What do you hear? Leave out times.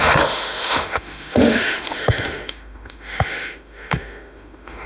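Handling noise from a small cardboard box and the phone held close to it.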